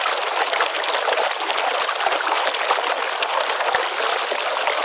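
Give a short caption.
A small pond stream's water running and splashing steadily, a bright even hiss with no low rumble.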